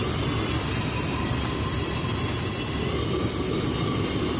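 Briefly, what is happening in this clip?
Oxy-fuel cutting torch cutting through heavy-wall steel pipe.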